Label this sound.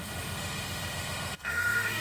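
police siren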